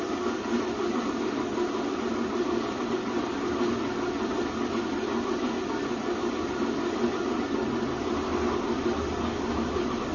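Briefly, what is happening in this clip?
Air compressor running steadily while a hose-fed spray gun hisses, spraying heat-resistant paint.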